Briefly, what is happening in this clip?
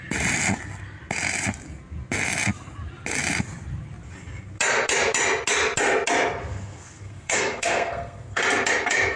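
Hammer striking steel tube.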